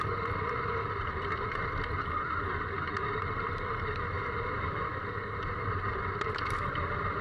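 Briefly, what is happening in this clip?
Electric motor and gear whine of a scale RC crawler truck, heard up close from a camera mounted on it as it drives over grass and dirt; the pitch wavers with the throttle.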